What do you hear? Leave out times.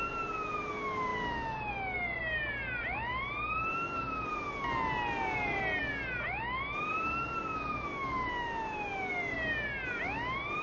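Bosnian police car siren on the wail setting.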